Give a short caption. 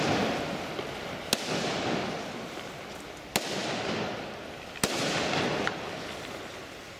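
Fireworks going off.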